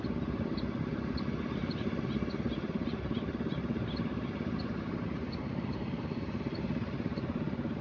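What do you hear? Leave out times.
Steady low rumble of distant motor traffic, with motorcycles in it.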